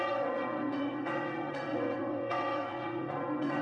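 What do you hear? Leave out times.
Several church tower bells ringing together in a continuous peal. Strokes follow each other quickly and overlap, over the steady hum of the larger, lower bells.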